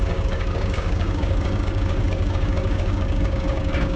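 Universal U445 tractor's three-cylinder diesel engine running steadily at low revs while the tractor backs up slowly, heard from the driver's seat in the open cab, with a faint steady whine above it.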